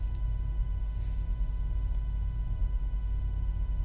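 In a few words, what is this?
rumble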